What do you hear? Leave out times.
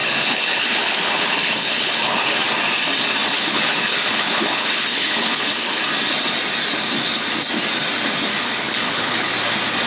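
Narrow-gauge steam locomotive pulling its train away, steam hissing and the sound slowly fading as it draws off, under rain and wind noise. Scattered sharp clicks run through it.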